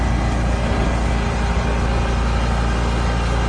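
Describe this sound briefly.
Engine of a ride-on road line-striping machine running steadily.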